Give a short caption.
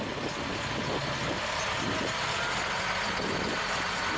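2001 Sterling LT8500 dump truck's Caterpillar 3126 inline-six turbo diesel running as the truck drives slowly by. The engine note rises and falls with a whine that glides in pitch.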